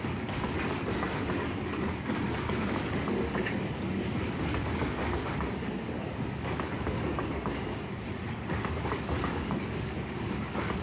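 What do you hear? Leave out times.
Loaded stone hopper cars of a freight train rolling past, a steady rumble with a run of clicks as the wheels pass over rail joints.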